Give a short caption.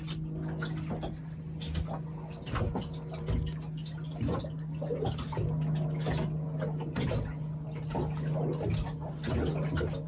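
Small waves slapping irregularly against the hull of a small fishing boat, over a steady low engine hum.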